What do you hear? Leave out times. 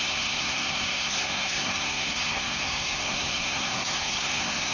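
Tablet-processing machine running on large flat tablets.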